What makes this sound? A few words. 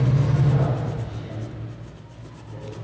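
crayon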